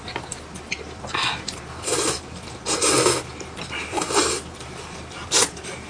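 A person eating, chewing and biting food with close mouth sounds. Five louder chews or smacks come about a second apart.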